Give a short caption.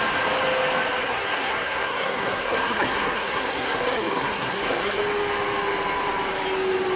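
JR 205 series 5000-subseries electric train with Toyo IGBT VVVF inverter, heard from inside the car as it slows for a station. The motor whine falls slowly in pitch over the rolling noise.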